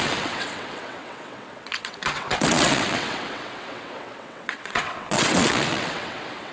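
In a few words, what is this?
fireworks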